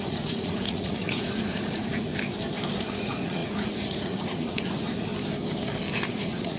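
Steady rain pattering, with soft wet clicks and pops of gooey slime being squeezed and pulled in the hands; two sharper clicks stand out about four and a half and six and a half seconds in.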